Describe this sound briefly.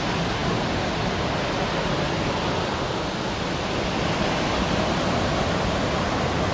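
Steady rush of the Nauyaca waterfall, water falling and crashing into its pool in a dense, even hiss with no let-up.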